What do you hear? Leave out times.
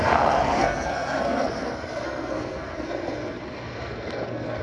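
AgustaWestland A109E helicopter making a low fly-by.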